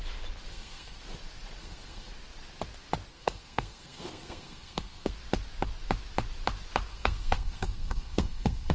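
Hatchet used as a hammer to drive a tent stake into the ground: a quick run of sharp knocks, about three to four a second, starting about two and a half seconds in, with a brief pause before picking up again.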